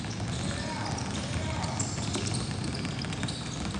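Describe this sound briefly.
Many basketballs dribbled at once on a hardwood gym floor.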